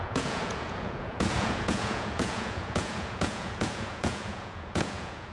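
Daylight fireworks shells bursting overhead in a run of about ten sharp, echoing bangs, roughly two a second, with a one-second gap near the end.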